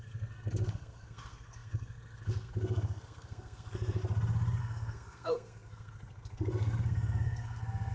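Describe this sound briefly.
Utility vehicle's engine running as it is driven, swelling louder in several stretches as it accelerates, with a faint steady whine over the loudest part.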